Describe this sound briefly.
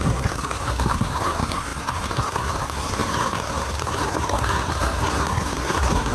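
Steady rain falling and pattering on an umbrella held overhead.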